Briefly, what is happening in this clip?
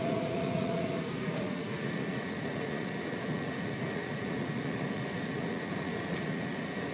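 Wet/dry shop vacuum running steadily with a rushing noise.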